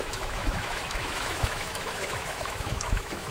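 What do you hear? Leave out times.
Steady rush and splash of water along the hull of a small aluminium electric boat moving through a canal.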